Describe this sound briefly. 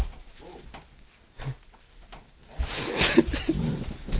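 Indistinct voices, with no clear words, and scattered knocks, thumps and rustling from a handheld camera being swung about.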